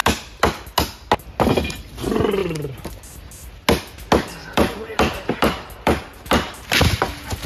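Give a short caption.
An axe chopping wood.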